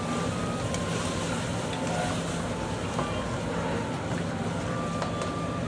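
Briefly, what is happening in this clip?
Gravy poured into hot oil in an iron pan sizzling hard over a commercial gas burner.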